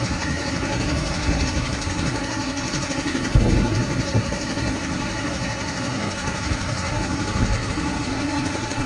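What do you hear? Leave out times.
Steady mechanical whir of a cable-hauled people mover's hauling cable running over its guideway sheave wheels, with several steady tones, over a low rumble of wind on the microphone.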